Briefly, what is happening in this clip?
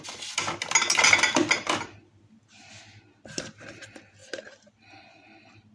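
A plastic mayonnaise jar being opened and handled over a plastic bowl of raw chicken: irregular knocks and rustles.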